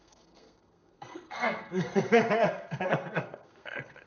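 A man laughing in a run of short pitched bursts, starting about a second in.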